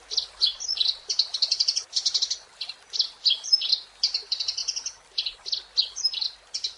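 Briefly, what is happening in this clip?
Eurasian tree sparrow chirps in a fast, dense chatter of high notes, in long stretches broken by a few brief pauses.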